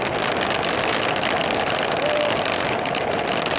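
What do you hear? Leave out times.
Steady rushing wind buffeting the microphone of a bike-mounted camera, mixed with tyre noise on asphalt as the bike rolls along at a constant speed.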